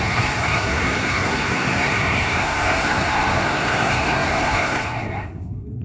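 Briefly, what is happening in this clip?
Hand-held hair dryer blowing steadily.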